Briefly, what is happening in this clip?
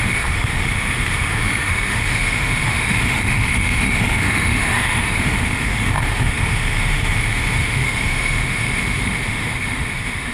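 Inside the cabin of a 2008 Audi RS4 at track speed: its 4.2-litre V8 running hard under heavy wind and road noise.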